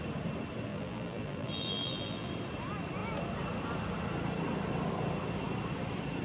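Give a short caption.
Outdoor background noise: a steady rushing that slowly swells and fades, with indistinct voices underneath.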